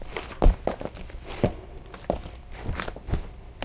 Person staggering and tripping.